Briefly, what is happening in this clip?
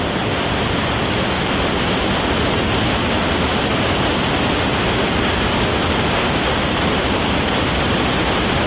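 Waterfall cascading over a series of rock ledges.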